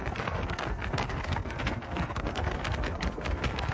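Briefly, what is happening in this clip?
Wind buffeting the microphone on a moving ferry, in irregular gusts over a continuous low rumble of the boat under way.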